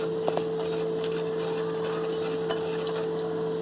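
Wire whisk stirring a dry flour mix in a bowl, the wires giving soft irregular ticks and scrapes against the bowl, over a steady hum.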